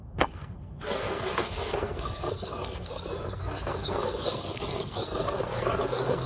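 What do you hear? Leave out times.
1/18-scale LaTrax Teton electric RC monster truck driving hard over loose dirt on only two wheels: motor whine rising and falling with the throttle over the crunch and scrabble of dirt and gravel.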